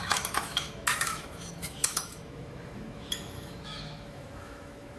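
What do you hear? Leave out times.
A spoon clinks and scrapes against a steel mixer jar and a ceramic bowl as blended paste is scraped out and stirred into liquid.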